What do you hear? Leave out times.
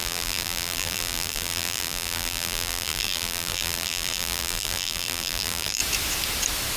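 A knife whittling a stick of deadwood.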